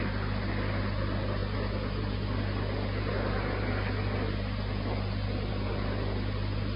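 Steady hiss and low mains hum from an old recording during a pause in the recitation, with no voice.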